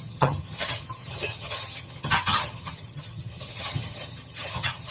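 Kitchen clatter: several separate clinks and knocks of containers and utensils being handled at the counter, over the faint sizzle of onions frying in a pan.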